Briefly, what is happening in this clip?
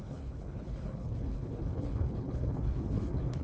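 Steady low rumble of road and engine noise inside a moving car's cabin.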